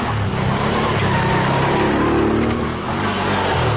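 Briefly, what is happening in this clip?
ATV engine running as the quad drives up close and past, its pitch rising and falling with the throttle.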